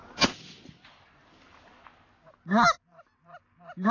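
A single sharp crack about half a second in, then Canada goose honking: two loud, close honks about a second and a half apart near the end, with a run of quicker, fainter honks between them.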